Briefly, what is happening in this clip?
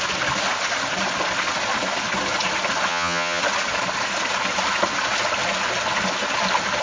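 Small waterfall trickling down a rock face into a shallow pool: a faint, steady splashing.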